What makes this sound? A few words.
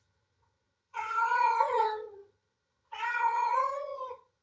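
cat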